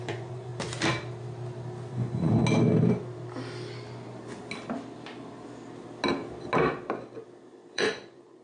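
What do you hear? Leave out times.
Plastic tubs and other objects being handled and set down on a bathroom counter: a series of sharp clacks.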